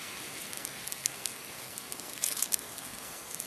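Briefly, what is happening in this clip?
Small oak kindling fire catching, crackling faintly with scattered sharp pops.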